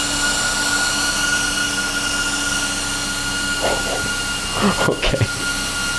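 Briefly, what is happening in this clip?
Two high-speed computer fans running together, one blowing into a sealed plastic bag and one sucking it out: a steady whir with a high whine. The exhausting fan is winning.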